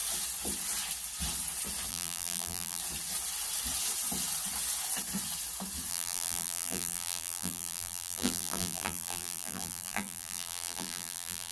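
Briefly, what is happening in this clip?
Diced potatoes and onions sizzling in hot oil in a stainless steel pan, stirred with a wooden spatula that knocks and scrapes against the pan.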